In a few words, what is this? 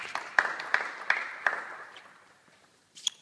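table tennis ball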